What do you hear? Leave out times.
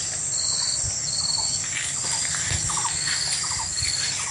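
Footsteps and the rustle of plants brushed in passing, over a steady high insect drone.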